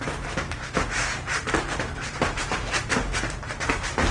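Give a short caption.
Moccasined feet stepping, pivoting and spinning quickly on a foam play mat: a quick, uneven run of soft taps and scuffs.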